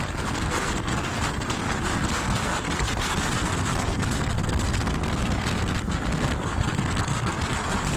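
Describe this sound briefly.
Steady wind buffeting the microphone over the rush of a jet boat under way.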